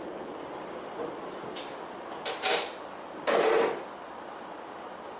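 A capped bottle of homebrew beer being opened by hand: a few short scrapes and clicks at the cap, then, about three seconds in, a short hiss as the cap comes off and the gas escapes.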